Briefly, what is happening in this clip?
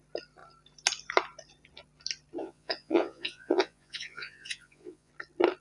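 Close-miked chewing and crunching of hard grey chunks in the mouth.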